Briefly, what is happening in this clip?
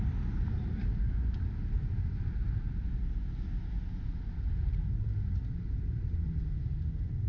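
Wind buffeting the camera microphone as a loud low rumble.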